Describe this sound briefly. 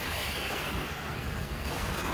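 Small waves washing onto a sandy shore.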